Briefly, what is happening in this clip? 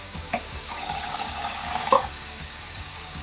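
Water running steadily from a tap during a hair wash, with a few soft knocks.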